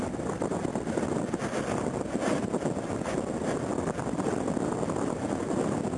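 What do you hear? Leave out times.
Ocean surf breaking and washing up the shore: a steady rushing noise that stays even throughout.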